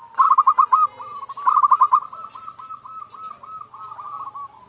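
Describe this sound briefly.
Zebra dove (perkutut) singing.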